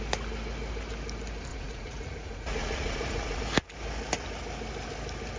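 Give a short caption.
A car tyre rolling over plastic cups and bottles packed with water beads, the plastic crackling and cracking and the beads squashing, in several separate bursts. A car engine's low hum runs underneath.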